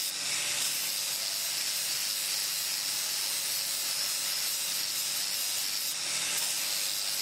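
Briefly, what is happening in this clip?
Angle grinder running steadily under load, its abrasive disc grinding the edge of a steel spanner: an even, fairly quiet hiss with a faint high whine.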